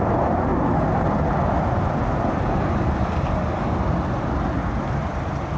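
Boeing 747-400's four jet engines running as the airliner rolls out down the runway after landing: a steady roar with no distinct events that slowly fades as the jet moves away.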